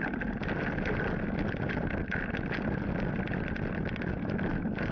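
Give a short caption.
A pickup truck driving past on a gravel road.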